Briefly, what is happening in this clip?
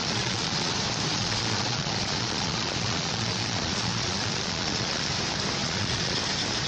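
Heavy hurricane rain pouring down steadily, an even hiss with no breaks.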